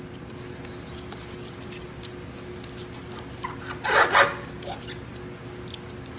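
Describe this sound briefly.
Paper straw wrapper rustling and tearing as a straw is unwrapped, among scattered light clicks of handling.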